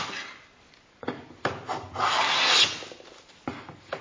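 Metal bench plane with a chip-breaker blade shaving quarter-sawn black cherry: one stroke ends about half a second in, a couple of light knocks follow, then a second, longer stroke of about a second and a half, with another light knock near the end.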